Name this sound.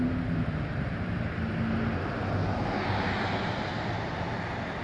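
vehicle engine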